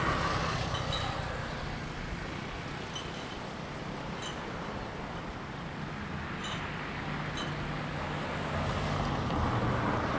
Jimowzod, Ponso no Tao - On the road
sound of the waves, On the road, An old man is finishing the bottle, Traffic Sound
Zoom H2n MS +XY
Taitung County, Taiwan, 30 October 2014